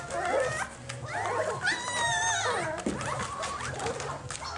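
A litter of young Belgian Malinois puppies whimpering and squeaking over one another as they jostle to nurse, with one longer, higher squeal about two seconds in.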